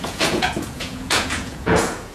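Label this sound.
knocks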